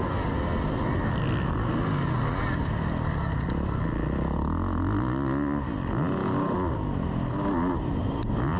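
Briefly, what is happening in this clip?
Motocross bike engine revving hard while being ridden, its pitch climbing and dropping over and over as the throttle opens and closes through the gears.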